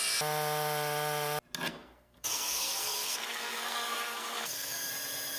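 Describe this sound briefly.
A string of short woodworking tool sounds, each starting and stopping abruptly.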